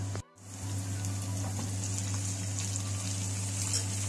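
Sliced onions with cumin seeds and julienned ginger sizzling in hot oil in a steel frying pan as the tempering (baghar) fries, a steady hiss with small crackles over a low hum. The sound cuts out briefly about half a second in.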